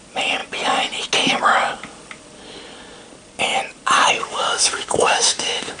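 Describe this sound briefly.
A man whispering close to the microphone in short phrases, with pauses between them.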